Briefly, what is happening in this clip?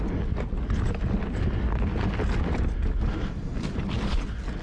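Mountain bike ridden fast down rough dirt singletrack: tyre noise over dirt with frequent rattles and knocks from the bike hitting bumps, over a steady low rumble.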